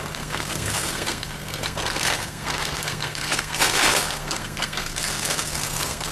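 A clear plastic bag being handled, opened and tipped up, giving irregular crinkling and crackling, loudest about three and a half seconds in.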